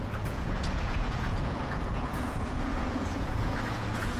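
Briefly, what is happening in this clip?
Steady low rumble and hiss of outdoor noise on a wet street.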